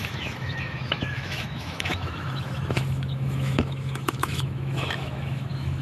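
Footsteps and handling noise from a handheld phone as someone walks through a field, with a few sharp clicks and knocks, the loudest about halfway through. A low steady hum runs beneath, stronger from about a third of the way in.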